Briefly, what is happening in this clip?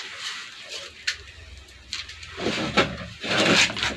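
Banana flower florets and bracts being cut and scraped off with a curved sickle blade over a metal pot.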